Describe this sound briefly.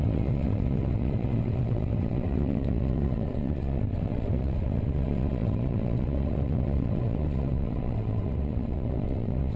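Class 14 diesel-hydraulic locomotive's Paxman Ventura six-cylinder diesel engine running under power, heard from inside the cab as a loud, steady low drone.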